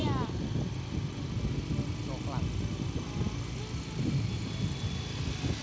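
Steady rumble of street traffic, with cars and a motor scooter passing close by.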